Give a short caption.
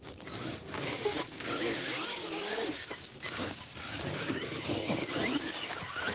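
Axial Ryft RBX10 electric RC rock bouncer climbing a rock face: its motor and drivetrain whining under load while the tyres and chassis knock and scrape against the rock in many short clicks and knocks.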